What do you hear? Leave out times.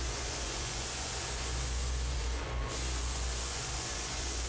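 Continuous-belt drum floor sander with 60-grit paper running steadily at full power, cutting down through a maple floor, with its dust-containment vacuum running alongside.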